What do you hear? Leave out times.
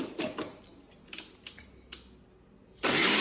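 Clicks and knocks of a steel mixer-grinder jar being set onto its base.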